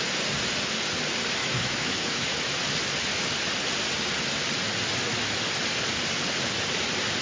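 Small waterfall splashing down a rock face: a steady, even hiss of falling water that does not change.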